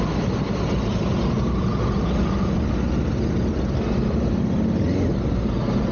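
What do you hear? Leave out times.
Honda Africa Twin CRF1100's 1084 cc parallel-twin engine running steadily as the motorcycle is ridden.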